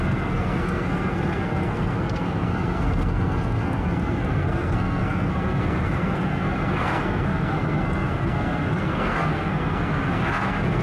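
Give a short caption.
Steady engine and tyre rumble of a car driving on a paved road, heard inside the cabin, with a few brief clicks here and there.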